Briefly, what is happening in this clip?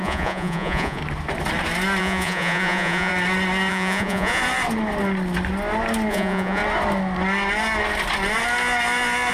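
Rally car engine heard from inside the cockpit at full effort: it climbs through the gears.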